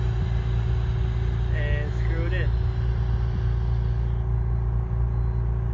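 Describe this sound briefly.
Air hissing out of a car tyre's valve stem as the broken valve core is unscrewed with a valve core tool.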